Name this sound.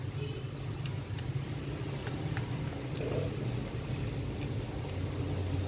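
rooster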